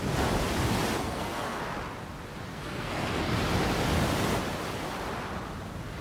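Ocean surf: waves breaking and washing up the shore, the rush swelling and falling back about every three seconds.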